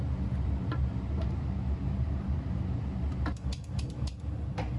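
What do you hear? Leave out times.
Gas wok burner running with a steady low rumble, with scattered clinks and knocks of a metal ladle against pot and wok.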